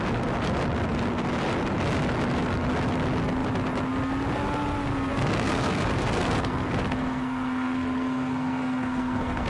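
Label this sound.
snowmobile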